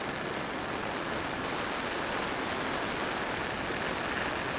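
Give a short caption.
Model airplane's motor and propeller running steadily with heavy wind rush, heard through a keyring camera mounted on the plane in flight.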